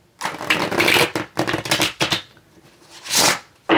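A tarot deck being shuffled by hand, in a quick run of papery card rustles for about two seconds, then one more short shuffle and a sharp tap near the end.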